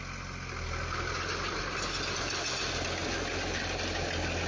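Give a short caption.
Diesel engine of heavy earthmoving machinery running steadily at low engine speed.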